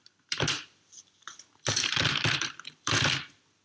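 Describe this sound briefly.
Typing on a computer keyboard: quick runs of keystrokes in several bursts, with short pauses between them.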